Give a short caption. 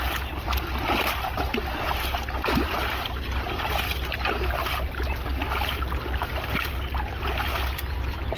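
Water splashing and trickling, with scattered small knocks, over a low steady rumble.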